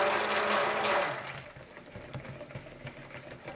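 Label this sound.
stick blender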